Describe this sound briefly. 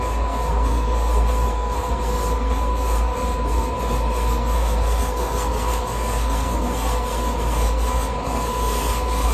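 Paintbrush rubbing and scrubbing across a canvas in repeated strokes, over a steady faint hum.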